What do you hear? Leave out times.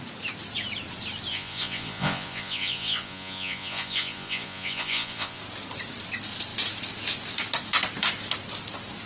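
Young chickens, about seven weeks old, peeping and chirping softly in short scattered calls as they peck at treats, over a steady high hiss.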